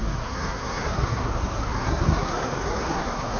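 Wind buffeting the microphone in an uneven low rumble, over the steady wash of surf on a sandy beach.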